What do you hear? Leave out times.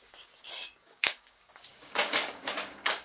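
Sharp, single snaps of a fastening tool as headliner cloth is fixed to the wooden bow of a carriage surrey top.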